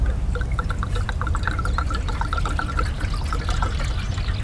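Water pouring into a metal kettle, a trickling, gurgling pour that runs for about three seconds over a low steady rumble.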